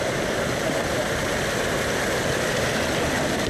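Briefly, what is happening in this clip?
Small mountain creek running and splashing over rocks and logs, a steady rush of water.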